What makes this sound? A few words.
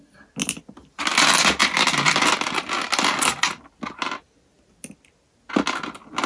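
gumball machine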